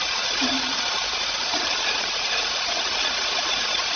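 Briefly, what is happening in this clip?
Metal lathe running steadily, its four-jaw chuck spinning a metal part while the toolpost cutting tool turns it.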